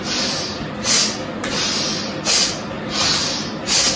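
A woman's forceful exercise breaths, hissing out in a steady rhythm roughly every three-quarters of a second, paced to brisk arm swings while she steps forward and back.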